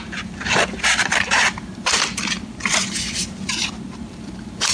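A sheet of 1200-grit sandpaper being handled and cut with scissors: a series of short, crisp snips and paper rustles at irregular intervals.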